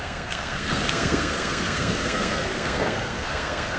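Small waves washing steadily onto a sandy shore, with wind rumbling on the microphone.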